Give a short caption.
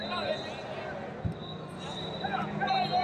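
Busy wrestling-hall ambience in a large echoing room: several people shouting across the hall, with a few high, steady whistle-like tones and an occasional thud.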